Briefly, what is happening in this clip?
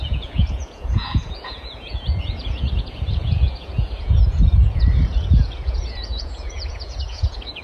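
Many small birds singing and chirping continuously, with wind gusting over the microphone as a low rumble that swells and fades.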